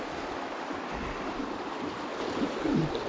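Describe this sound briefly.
Creek water rushing steadily over rocks in a small mountain trout stream.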